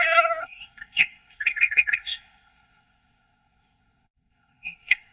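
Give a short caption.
Bird chirping.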